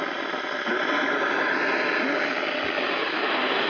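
NOAA weather radio hissing with loud, steady static while it is moved off one broadcast and onto another, a faint voice buried under the noise.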